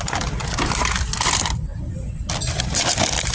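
Plastic cookie packaging crinkling and crackling as it is handled, in two stretches of quick irregular crackles over a low steady hum.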